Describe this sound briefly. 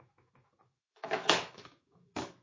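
Light plastic tapping as an ink pad is dabbed onto a clear photopolymer stamp.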